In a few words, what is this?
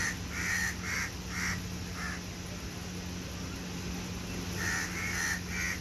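animal call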